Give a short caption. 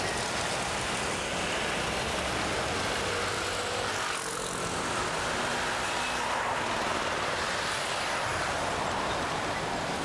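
Steady noise of dense city road traffic, with car and bus engines running close by.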